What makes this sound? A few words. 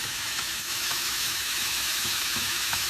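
frying food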